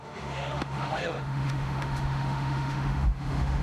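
Boat engine running with a steady low drone, fading in over the first half second. Faint voices sound over it about a second in.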